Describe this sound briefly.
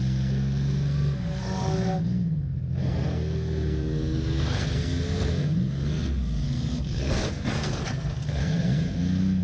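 Demolition derby car's engine heard from inside the cabin, revving hard and dropping back again and again as it drives and reverses, with sharp bangs and metal clatter from collisions.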